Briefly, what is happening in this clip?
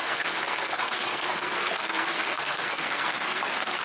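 Water from an irrigation pipe splashing into a flooded rice paddy.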